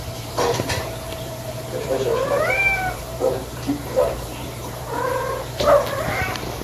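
Persian chinchilla cat meowing in short rising-then-falling calls, a few about two and a half seconds in and more around five seconds. A sharp thump near six seconds as the cat jumps down from the cat tower to the floor.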